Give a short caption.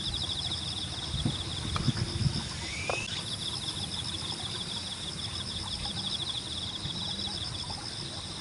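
Steady chorus of insects trilling in two high, pulsing bands.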